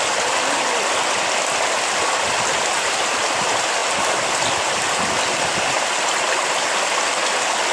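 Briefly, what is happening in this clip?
Wind rumbling on the microphone.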